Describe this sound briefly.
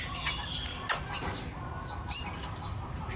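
White-rumped shama chirping and singing in short, varied phrases.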